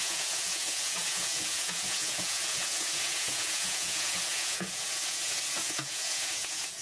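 Chopped onion, garlic and ginger sizzling loudly in hot oil in a non-stick frying pan, just after the onion has gone in. A wooden spatula stirs it and knocks against the pan a few times.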